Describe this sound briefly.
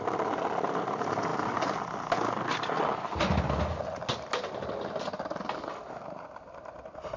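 Skateboard wheels rolling over rough pavement, broken by sharp clacks of the board popping and landing.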